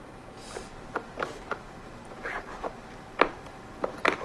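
A cat pawing at a plastic treat-puzzle feeder: irregular light clicks and taps as the plastic pieces knock and slide, about a dozen in all, the sharpest about three and a half seconds in.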